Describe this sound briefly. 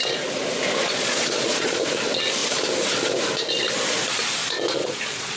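Food sizzling as it is stir-fried in a wok, with a metal ladle clinking and scraping against the pan.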